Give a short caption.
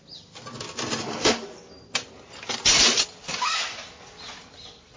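An Auram earth-block press being worked to make a compressed earth block, giving irregular bursts of scraping and metal clanking with a few sharp knocks.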